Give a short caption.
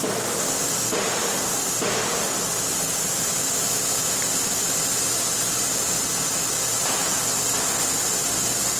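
PWR-series oil mist collector running, its fan drawing a dense water mist through the transparent drum: a steady rushing hiss over a faint motor hum, starting abruptly.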